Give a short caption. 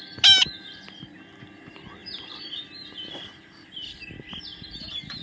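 Parakeets feeding on sunflower heads, chattering with many short high chirps.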